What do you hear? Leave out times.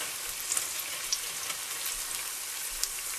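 Food frying in hot cooking oil: a steady sizzle with fine crackles throughout, and a few sharper knocks.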